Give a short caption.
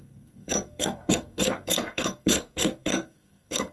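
Raw carrot being pushed across a fixed utility-knife blade, cutting off rounds.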